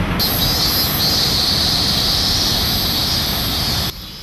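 Cicadas buzzing in a steady high chorus over a low outdoor rumble; it starts just after the beginning and cuts off abruptly about four seconds in.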